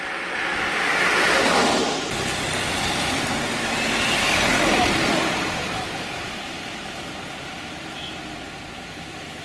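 Road traffic: a car passes close, loudest about one and a half seconds in, then busier street traffic with another vehicle going by around four and a half seconds in, settling to a steady hum of engines and tyres.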